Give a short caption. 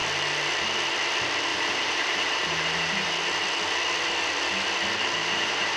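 Small electric mini chopper whirring as it blends chilli paste for sambal.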